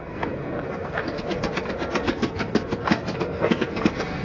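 Rapid metallic clicking, several clicks a second, as a hand wrench tightens the bolts of a ZF truck gearbox's cover plate, with a sharp knock at the very start over a steady workshop background.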